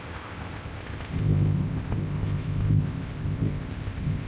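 Deep rumble of thunder from a lightning strike about eight seconds away, swelling about one and a half seconds in and rolling on, over steady heavy rain.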